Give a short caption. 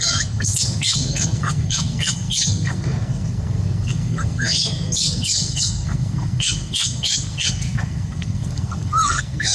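Baby macaque screaming in distress while writhing on its back.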